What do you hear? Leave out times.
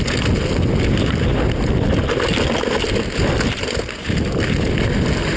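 Enduro mountain bike descending a forest dirt trail at speed: heavy wind buffeting on the action camera's microphone over a steady rumble of tyres on dirt, with frequent sharp knocks and rattles from the bike over bumps and roots.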